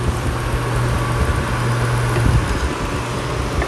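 A fan running with a steady low hum, mixed with irregular low rumbling from the phone being handled and moved.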